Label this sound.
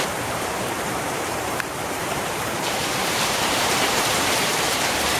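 rain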